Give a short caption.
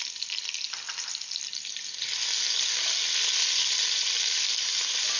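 Whole spices crackling in hot oil.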